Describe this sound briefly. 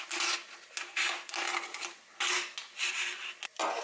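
Thin aluminium beer can being cut around its top with a razor blade: irregular scraping, crinkling and clicking of the thin metal as the blade works through it and the can is turned.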